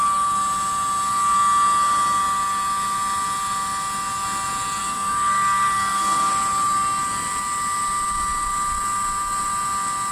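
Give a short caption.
Tiny handheld electric mini leaf blower running with a steady high motor whine as it blows wet acrylic paint across a canvas.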